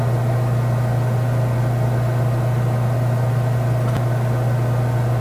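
Steady low hum of room noise, unchanging, with one faint click about four seconds in.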